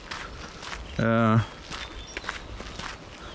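Footsteps on a sandy dirt path at about two steps a second. About a second in, a man's voice holds a brief hesitant "yy", the loudest sound here.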